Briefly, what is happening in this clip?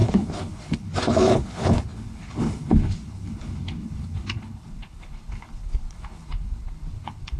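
Hand work at a car's oil-pan drain plug.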